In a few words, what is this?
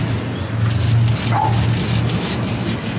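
dog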